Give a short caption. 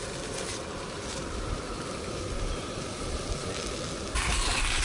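Food frying in hot fat in a pan on a camp stove, with a spatula working it.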